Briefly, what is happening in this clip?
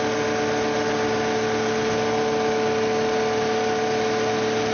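John Deere 7500 self-propelled forage harvester running while chopping maize for silage.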